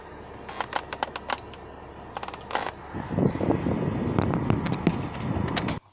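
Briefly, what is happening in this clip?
Irregular plastic clicks and knocks with rustling handling noise in a car's interior.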